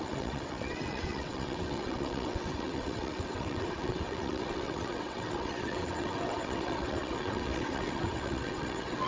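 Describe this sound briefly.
Punjab Mail express train running, heard from an open coach door: a steady rumble of the coaches and wheels on the track, with a faint high whine over it.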